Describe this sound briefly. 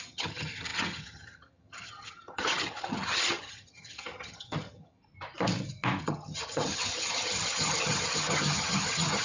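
Hand-sanding angsana (sono kembang) wood on 800-grit silicon carbide sandpaper, the finest, final smoothing grit.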